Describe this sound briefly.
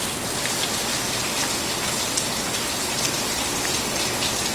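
Steady hiss, with a few faint clicks scattered through it.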